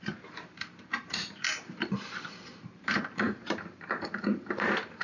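Screwdriver driving small screws into a metal preamp chassis: a run of irregular small metallic clicks and ticks. They are sparse at first and come thicker from about two and a half seconds in.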